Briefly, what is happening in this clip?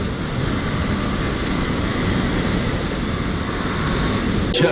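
MV Agusta Brutale 675's three-cylinder engine pulling steadily, its note rising slowly through the revs, under heavy wind rush.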